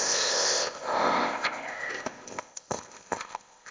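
Noodles of spicy cup ramen slurped in twice, each slurp about a second long, followed by scattered small wet clicks of chewing.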